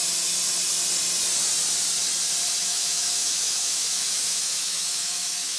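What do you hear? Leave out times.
Steam venting from a small wood-fired vertical boiler under pressure in a loud, steady hiss.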